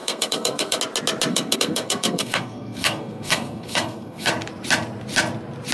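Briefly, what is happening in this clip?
Chef's knife chopping on a cutting board, each stroke a sharp tap.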